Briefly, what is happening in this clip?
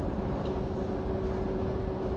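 Semi-truck driving on the interstate: a steady drone of diesel engine and road noise, with a few constant hum tones and no change in speed.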